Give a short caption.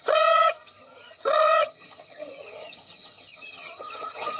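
A flock of chickens in a pen.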